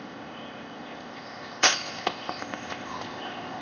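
A disc golf putt striking the metal chain basket with one loud clank about two seconds in, followed by a couple of lighter clinks as the disc rattles off. The birdie putt does not stay in.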